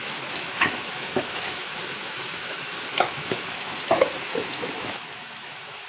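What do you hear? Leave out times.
Radish pieces sizzling in oil in a steel kadhai, with a metal spatula stirring them and scraping and clinking against the pan. The frying makes a steady hiss.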